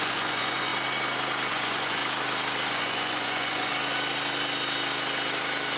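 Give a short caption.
Woodland Mills HM126 bandsaw mill's gas engine running.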